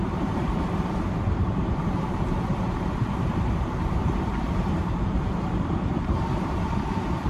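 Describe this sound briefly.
Steady road rumble of a car driving along, heard from inside the car.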